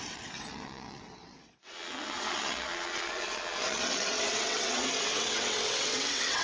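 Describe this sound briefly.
Truck engine revving, its pitch rising and falling over and over, under a loud rushing noise.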